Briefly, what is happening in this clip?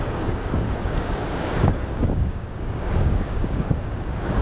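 Wind buffeting the camera microphone over a steady wash of ocean noise, gusting unevenly, with two brief sudden dips.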